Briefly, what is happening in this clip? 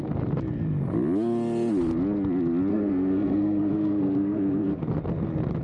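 KTM 250 SX-F's single-cylinder four-stroke engine revving up and down over and over as the dirt bike is ridden hard.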